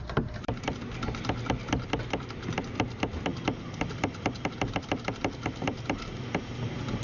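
Ratchet with a 10 mm socket clicking rapidly and evenly, several clicks a second, as a ground-cable nut is slowly backed off its stud.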